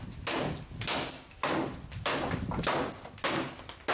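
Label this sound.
blade chopping wood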